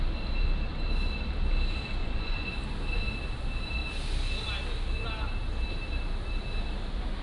At the airport, An old cleaning staff, Whistling, Traffic Sound